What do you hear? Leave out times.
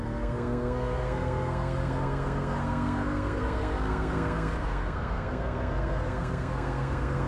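BMW 325 Cup race car's straight-six engine under hard acceleration, heard from inside the cabin: the pitch climbs and drops again and again as it runs up through the gears.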